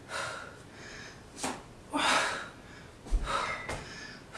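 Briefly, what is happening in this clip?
A woman breathing hard and fast from exertion while exercising.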